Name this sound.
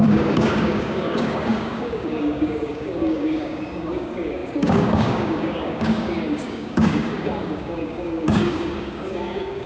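cornhole bag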